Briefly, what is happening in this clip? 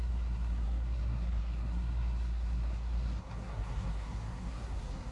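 Large diesel engines of farm machinery running steadily: John Deere tractors and a Deere wheel loader working a litter pile.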